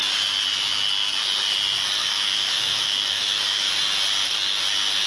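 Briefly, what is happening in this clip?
A power grinder working a stainless steel bracket.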